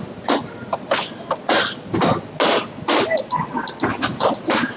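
A screwdriver working screws in a laptop's underside: irregular short clicks and scrapes, with a quick run of sharp ticks in the middle.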